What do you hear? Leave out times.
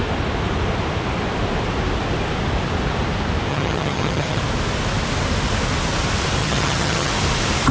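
Water rushing over a waterfall.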